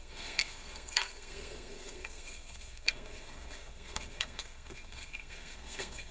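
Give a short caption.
Scattered sharp, light knocks and clicks of wooden pieces being handled as a bow-drill fire set is readied on a fireboard.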